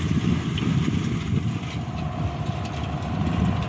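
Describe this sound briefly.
John Deere 6920S tractor's six-cylinder diesel engine working under load as it pulls a seed drill across the field. Its level rises and falls as the tractor moves nearer and farther away.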